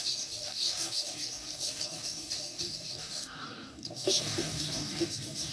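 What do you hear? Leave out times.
Soft pastel scraping and rubbing across paper in stretches of strokes, a dry scratchy hiss broken by a few short pauses.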